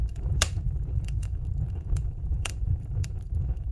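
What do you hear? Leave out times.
Crackling log fire, as from a fireplace video: irregular sharp pops and snaps over a low steady rumble.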